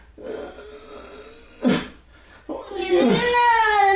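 A single short sharp knock about halfway through, then a person's high, wavering wail near the end: a feigned cry of pain in a back-breaking prank.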